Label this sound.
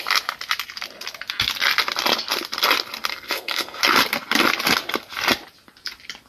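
card pack wrapper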